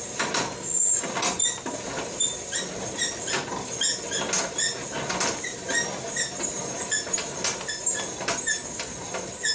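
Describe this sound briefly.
Hand-turned reamer cutting inside a rifle barrel: a continuous scraping with frequent high squeaks and ticks.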